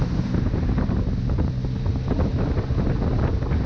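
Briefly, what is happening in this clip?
Steady engine hum of a watercraft towing a water skier at speed, under the rush of churning wake water and heavy wind buffeting on the microphone.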